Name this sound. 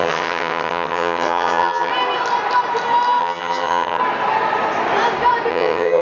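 starting pistol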